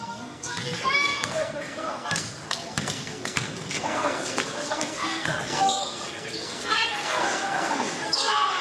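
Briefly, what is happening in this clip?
A basketball bouncing repeatedly on a gym floor as players dribble up the court, with spectators' voices shouting and calling out over it.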